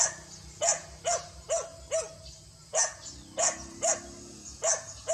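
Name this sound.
dog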